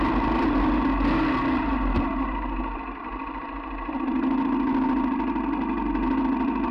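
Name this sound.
motorcycle engine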